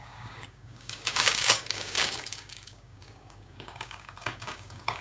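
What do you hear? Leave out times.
Plastic piping bag crinkling in bursts as it is squeezed to pipe whipped-cream rosettes.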